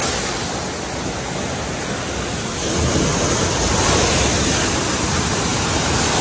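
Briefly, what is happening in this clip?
Heavy king-tide surf breaking and washing against a concrete sea wall, with wind buffeting the microphone.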